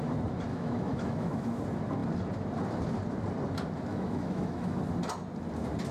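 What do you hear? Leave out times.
Old four-wheel streetcar running along the street, heard from inside the car: a steady rumble of wheels on rails and rattling of the body, with scattered sharp clicks.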